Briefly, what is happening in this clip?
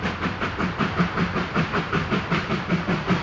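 Two Victorian Railways R class Hudson steam locomotives under steam, their exhaust beats in a quick, even rhythm with hiss.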